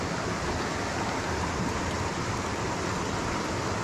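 Mountain stream rushing over rocks: a steady, even wash of water noise.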